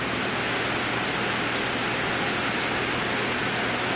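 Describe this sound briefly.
Steady rushing of aquarium water and air equipment in a fish room, with a low electrical hum underneath; it holds constant, with no changes or separate events.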